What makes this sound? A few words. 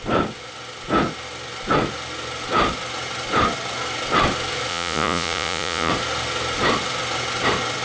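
hum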